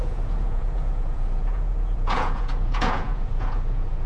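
Concrete mixer truck's diesel engine running steadily, heard from inside the cab as a low hum. Two short, louder noises cut in about two and three seconds in.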